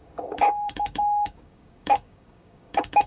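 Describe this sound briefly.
Morse code (CW) sent on a straight key and heard as a roughly 800 Hz tone from a Tecsun PL-330 receiver acting as sidetone, keyed on and off in dits and dahs. Many key-downs open with a sharp scratchy click, the receiver's AGC overloading on the strong transmit signal.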